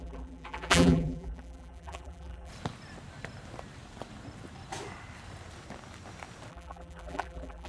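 A pickup truck's tailgate slams shut with one loud thud about half a second in, then footsteps and light knocks on pavement.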